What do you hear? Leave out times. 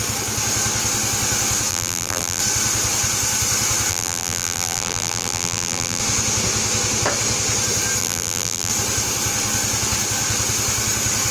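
Vertical band saw mill running steadily, a continuous mechanical drone.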